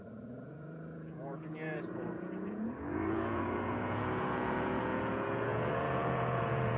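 Mercury XR2 150 two-stroke V6 outboard doing a hole shot: the engine note climbs steeply about three seconds in as the throttle opens and the boat accelerates, then holds at a steady high speed with a slight further rise.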